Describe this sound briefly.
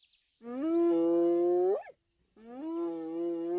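Spotted hyena calling.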